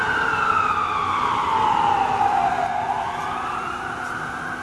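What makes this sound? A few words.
siren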